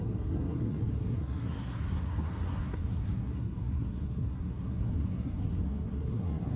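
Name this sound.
motorcycle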